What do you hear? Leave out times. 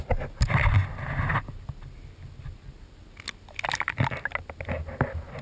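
Muffled underwater sound picked up by a submerged camera: water moving around it.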